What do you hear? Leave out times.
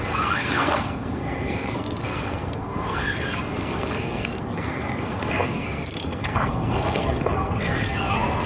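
Muffled rubbing and handling noise from a phone held pressed against skin, over a low steady rumble.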